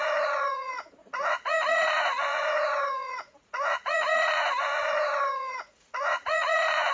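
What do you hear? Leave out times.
A rooster crowing over and over.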